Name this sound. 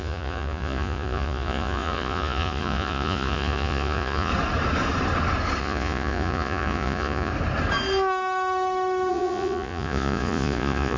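diesel locomotive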